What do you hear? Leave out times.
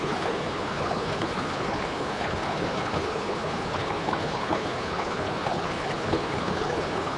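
Small rocky brook spilling over stones in a little cascade: a faint, steady rush and babble of running water.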